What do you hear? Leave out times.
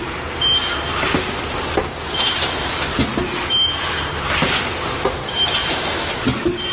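SATE S700 rigid box making machine running through its repeating cycle.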